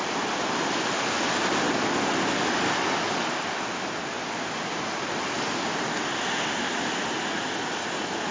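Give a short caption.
Rough, stormy sea surf: a continuous wash of breaking waves.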